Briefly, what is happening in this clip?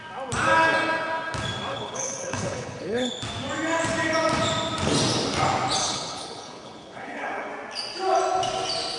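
A basketball bouncing on a gym floor during play, with players' shouts, all echoing in a large hall.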